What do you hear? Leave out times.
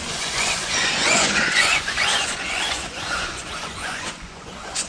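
Electric RC short-course truck with a Max 8 brushless ESC and motor combo being driven over dirt and grass.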